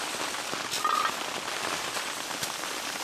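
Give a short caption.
Food sizzling in a metal pot on top of a hot wood stove.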